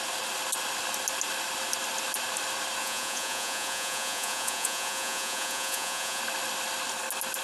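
Kitchen knife tapping on a cutting board while slicing peeled garlic cloves into slivers: a few sharp clicks in the first couple of seconds, a pause, then a quicker run of taps near the end, over a steady faint room hiss.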